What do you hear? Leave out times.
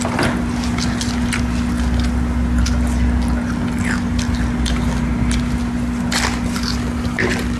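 A child chewing and biting food: faint, scattered crunchy clicks over a steady low hum.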